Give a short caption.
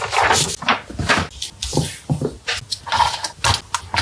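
Irregular clicks, taps and rustles of a circuit board and small parts being handled on a workbench, as a transistor is fitted into a Roland TR-606 board and the board is turned over and set down.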